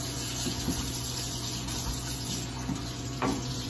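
Kitchen sink faucet running, a steady flow of water as baby bottles are rinsed under it.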